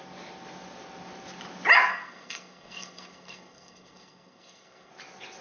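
Miniature pinscher puppy barking at a broom: one sharp, loud bark about one and a half seconds in, a couple of fainter short sounds soon after, and another bark starting right at the end.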